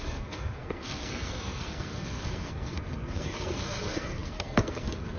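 Foamy pink slime squishing as a hand presses and kneads it in a plastic tub: a steady soft squelching noise, with one sharp click near the end.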